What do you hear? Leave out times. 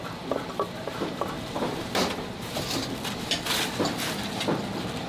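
Knife chopping Korean blood sausage (sundae) into slices on a wooden cutting board.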